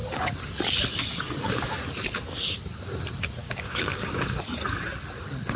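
Spotted hyena feeding on a carcass: faint chewing and tearing at the meat, with scattered small clicks and rustles.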